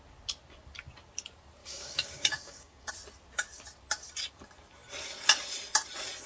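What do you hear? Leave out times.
Close-up sounds of someone eating ramen: a string of irregular sharp clicks and smacks.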